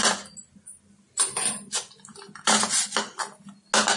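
A spoon knocking and scraping against a plastic serving bowl of chickpea chaat, in about four short clatters with pauses between.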